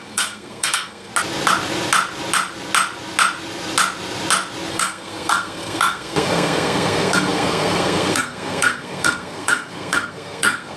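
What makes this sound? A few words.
anvil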